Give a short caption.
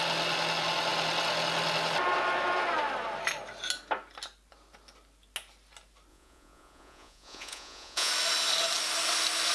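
A milling machine's end mill cuts a 303 stainless steel part.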